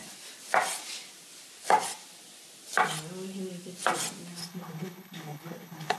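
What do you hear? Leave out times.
Chef's knife slicing small tomatoes on a wooden cutting board.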